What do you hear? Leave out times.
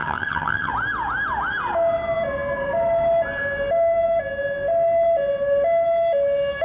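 Emergency vehicle sirens in traffic.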